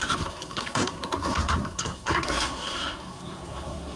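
Irregular light knocks and clatters of clutter being bumped and handled, thickest in the first couple of seconds and then dying down.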